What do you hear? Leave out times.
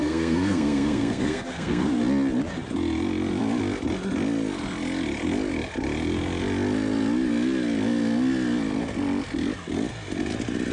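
Husqvarna TE300 two-stroke dirt bike engine revving up and down continually as it is ridden off-road, its pitch rising and falling with the throttle.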